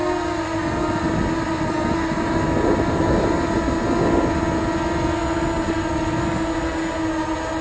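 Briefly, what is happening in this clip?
DJI Spark quadcopter hovering on Master Airscrew stealth low-noise propellers: a steady propeller buzz made of several held tones, with still a little of the angry-bee sound.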